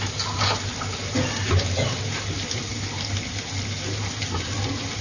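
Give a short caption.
Diced vegetables and lentils frying in oil in a kadai: a steady sizzle with scattered small crackles, over a low steady hum.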